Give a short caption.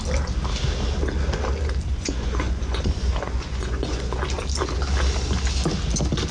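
A person biting into and chewing a slice of pizza, with faint wet mouth clicks and smacks throughout.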